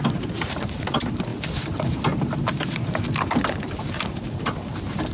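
A draft horse walking in harness and pulling a cart on a soft dirt track: hoofbeats, plus irregular clicks and knocks from the cart and harness over a low rumble as it rolls.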